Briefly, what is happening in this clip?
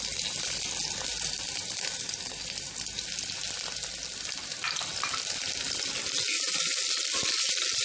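Chopped onions and garlic sizzling in hot oil in an aluminium pressure cooker, with a few clicks.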